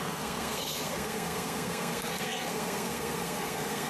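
Kitchen extractor fan running with a steady hum, over vegetables frying in a pan, with a couple of light scrapes of a spatula about one and two and a half seconds in.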